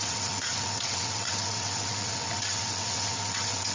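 Spatula stirring minced meat in a stainless steel pan, with a few light clicks of the spatula against the pan over a steady hum and hiss.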